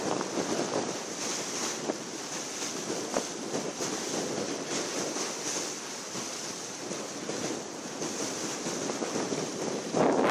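Wind buffeting the microphone over the steady rush and hiss of fast, churning tidal water against the hull, a strong spring-tide current. A gust hits the microphone harder near the end.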